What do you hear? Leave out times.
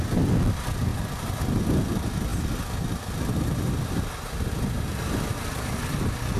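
KTM 690 Enduro motorcycle riding slowly through shallow floodwater on a paved road.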